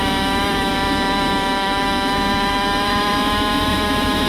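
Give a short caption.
Chinese 125cc four-stroke dirt bike engine running under way at fairly steady revs.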